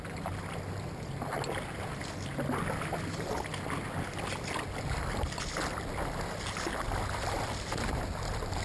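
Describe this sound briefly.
Turbulent tidal current slapping and splashing against the nose of a stand-up paddleboard.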